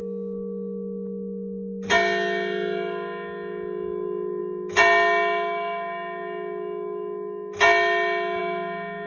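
Large bronze church bell struck three times, a stroke about every three seconds, each one ringing on in a long, slowly dying hum. This is one set of a three-times-three tolling.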